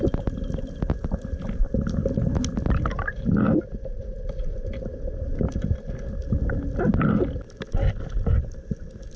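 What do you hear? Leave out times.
Muffled underwater noise heard through an action-camera housing as a diver swims over a reef: low rumbling surges of water movement, with sharp clicks and knocks.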